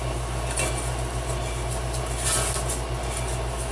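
Small thin pieces of cut wood handled by hand on a metal saw table: a soft scrape about a second in, then a longer scrape ending in a small click about two and a half seconds in, over a steady low hum.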